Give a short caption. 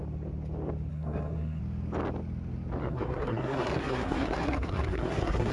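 Dune buggy engine running steadily while driving along the beach, with heavy gusting wind noise on the microphone.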